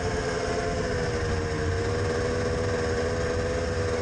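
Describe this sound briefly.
Snowmobile engine running under way, heard from the rider's seat.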